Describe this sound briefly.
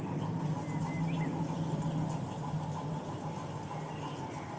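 LGB G-scale model train, a Zillertalbahn loco with coaches, rumbling along the garden-railway track and growing fainter as it pulls away. A few bird chirps come through now and then.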